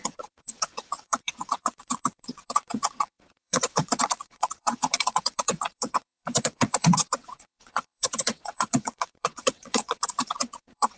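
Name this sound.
keyboard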